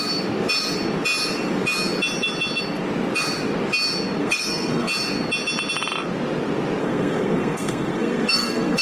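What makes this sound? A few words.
hammer on anvil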